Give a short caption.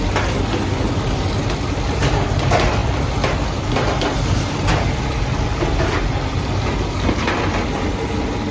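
Bakery work sounds: a steady low machine rumble.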